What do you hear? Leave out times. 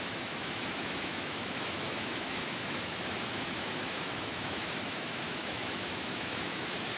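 Steady, loud rush of water from small cascading waterfalls, unbroken and hissy.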